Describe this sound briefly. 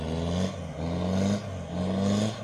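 Off-road 4x4's engine revved hard over and over.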